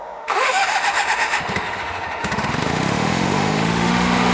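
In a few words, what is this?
lawn tractor engine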